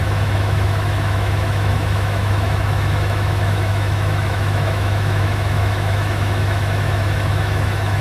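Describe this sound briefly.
Beko WX84243OW front-loading washing machine running a wash: a steady, unchanging low hum with a constant rushing noise over it.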